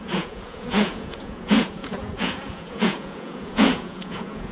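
Honeybees buzzing around a frame lifted out of the hive: a steady hum with about six brief louder swells, roughly one a second.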